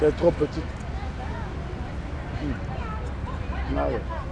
Brussels, Place de Moscou, Charlemagne, a homeless person.
SD-702, Rode NT4.
Saint-Gilles, Belgium, June 2011